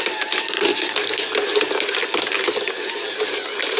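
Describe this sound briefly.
Small DC gear motor whining steadily as it drives a cardboard marble escalator, with glass marbles clicking and rattling rapidly against the cardboard steps and track.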